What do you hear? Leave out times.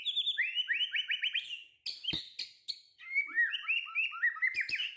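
White-rumped shama (murai batu) singing in bursts of fast, varied whistled phrases, trills and sharp clicks, with short pauses between the bursts.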